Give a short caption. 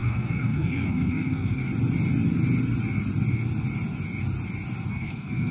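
Night insects chirping.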